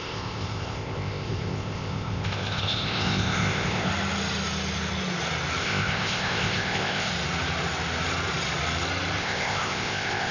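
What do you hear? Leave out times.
Diesel engine of a log-laden logging truck running hard as the truck struggles stuck in deep mud.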